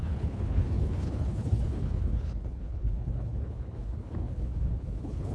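Low, steady rumble of wind in a film's ambient sound, with the higher hiss above it falling away about two and a half seconds in.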